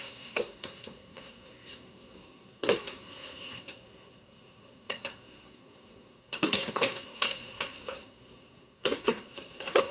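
A plastic measuring cup scooping flour from a plastic container and emptying it into a stainless steel mixing bowl: scattered knocks, taps and scrapes of the cup against the container and bowl, with a single sharper knock about two and a half seconds in and a cluster of them between seven and nine seconds.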